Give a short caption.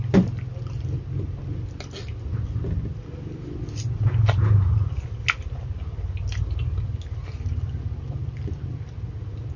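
Close-miked chewing and biting of spaghetti and fried Spam, wet mouth sounds with many short sharp clicks and smacks scattered throughout.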